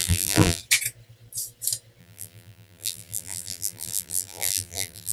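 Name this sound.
paper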